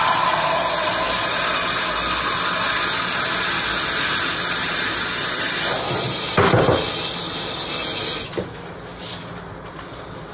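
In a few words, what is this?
water tap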